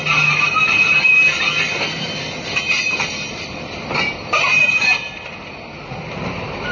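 RGE-24 diesel shunting locomotive rolling slowly on the rails, its wheels squealing in a high tone, with a few sharp metallic knocks. The squeal drops away about five seconds in.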